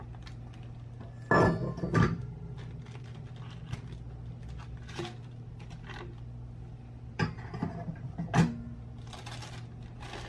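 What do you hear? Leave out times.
A round metal cake tin knocking against a wire cooling rack and wooden board as a freshly baked sponge cake is turned out of it, with the parchment paper lining rustling and crinkling.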